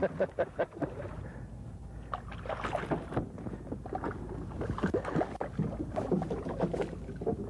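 Water slapping against a small boat's hull, with wind on the microphone and scattered short knocks, while a hooked fish is fought on rod and reel.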